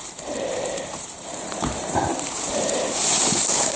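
Mostly quiet background with one sharp click about two seconds in and a brief rustle near the end.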